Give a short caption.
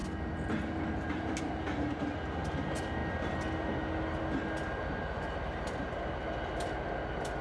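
EMD SD70M diesel-electric locomotives passing close by, their two-stroke diesel engines running with a heavy, steady rumble and a steady hum.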